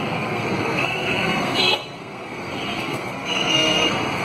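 Crinkling and rustling of a plastic bubble mailer as it is handled, with a short lull about one and a half seconds in.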